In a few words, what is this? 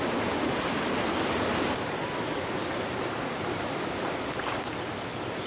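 river water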